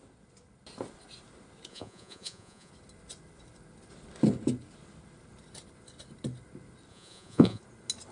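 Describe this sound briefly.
Parts of an old ignition coil and key switch assembly being handled and set down on a wooden workbench: scattered knocks, light taps and metal clinks.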